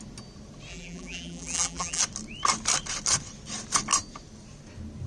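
A knife cutting hilsa fish into pieces: about eight sharp cutting strokes in a run, starting about one and a half seconds in. A few short rising bird chirps come just before and among the first strokes.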